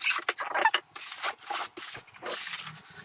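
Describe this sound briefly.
A computer monitor being tipped upright in its polystyrene foam packing tray, with the foam rubbing and scraping against the monitor and itself in a run of short, irregular bursts with a few clicks.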